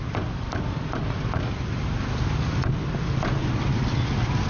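A cleaver chopping crispy roast pork belly on a thick round wooden chopping block: five quick, evenly spaced chops in the first second and a half, then two more spaced-out chops around three seconds in. A steady low rumble runs underneath.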